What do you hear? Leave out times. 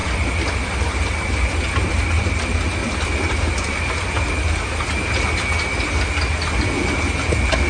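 Pigs eating pellet feed off a concrete floor.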